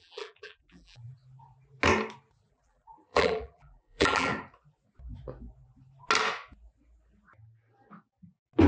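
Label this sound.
blender jug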